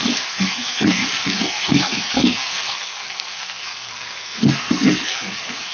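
Julienned chayote sizzling as it sautés in a pan, stirred with a silicone spatula: a steady sizzle under spells of soft knocks and scrapes as the spatula turns the strips, with a lull in the stirring in the middle.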